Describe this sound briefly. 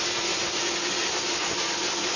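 Hand plasma cutter cutting sheet steel.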